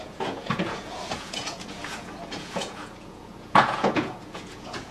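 Small irregular clicks and rattles from handling alligator-clip test leads and an AA battery holder, with one sharper click a little under four seconds in.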